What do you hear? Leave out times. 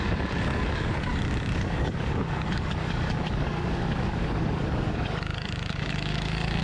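Go-kart engine running hard under the driver, its pitch climbing and falling again and again as the kart speeds up on the straights and slows for the corners.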